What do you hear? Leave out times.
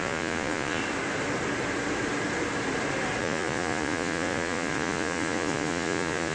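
High-speed needle looms running, weaving narrow tape, with a steady mechanical noise and hum.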